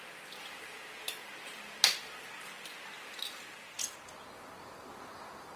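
Eggs being cracked on the rim of a plastic food-chopper bowl: a handful of short sharp taps and clicks of shell on plastic, the loudest about one and a half seconds in, over a faint steady hiss.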